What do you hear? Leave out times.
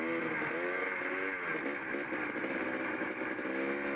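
Dirt bike engine heard from on the bike, running continuously and repeatedly revving up and falling back as the rider works through the throttle and gears and picks up speed.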